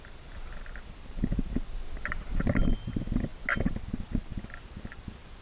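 A medicine ball thrown against a corrugated metal shed wall during wall-ball reps: two sharp knocks about a second apart near the middle, among low rumbling noise.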